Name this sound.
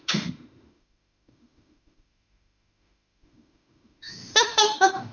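laughter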